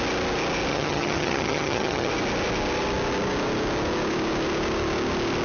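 Go-kart engine heard from onboard, running loud at high revs, its pitch climbing gradually as the kart accelerates.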